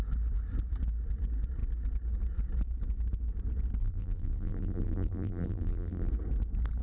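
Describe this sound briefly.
Mountain bike ridden over a dirt singletrack, heard as a steady low rumble of wind buffeting the microphone and tyres on the ground, with scattered rattles and knocks from the bike over bumps and roots.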